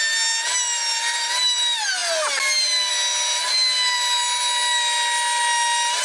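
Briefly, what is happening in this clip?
Table-mounted router whining at high speed as it cuts a profile into a pine panel fed by hand.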